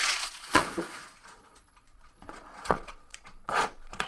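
Plastic trading-card packaging crinkling and rustling in the hands. Several short, sharp tearing rips come in the last second and a half, after a quieter moment in the middle.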